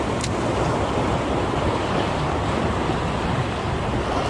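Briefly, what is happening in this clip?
Sea waves breaking and washing over shore rocks close by, a steady rush of surf, with wind on the microphone.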